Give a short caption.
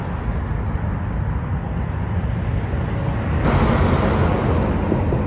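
Road traffic: a steady rush of vehicles going by.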